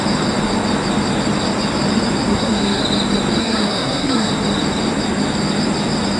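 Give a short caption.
Night insects, crickets, trilling continuously in high steady tones.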